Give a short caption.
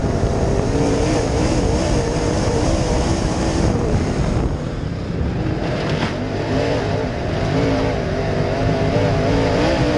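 Open wheel modified dirt race car's engine heard from inside the cockpit at racing speed, its pitch wavering and rising and falling as the driver gets off and back on the throttle.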